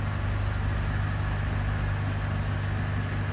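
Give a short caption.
Boat engine running steadily at a constant speed, a low even drone with a steady hiss of water above it.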